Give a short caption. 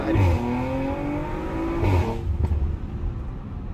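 Audi RS4 B9's Stage 2 tuned 2.9-litre twin-turbo V6, heard from inside the cabin, pulling hard in Dynamic mode with the active exhaust open and catless downpipes fitted.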